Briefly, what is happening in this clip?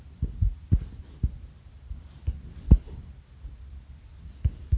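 Soft, irregular taps on a touchscreen while a drawing app is worked, heard as short low thumps over a faint steady low hum.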